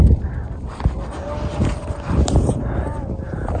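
Phone being handled and bumped while a rubber strap is fitted around it: scattered light knocks and rustles, with one sharp click about two and a half seconds in, over a low rumble of wind on the microphone.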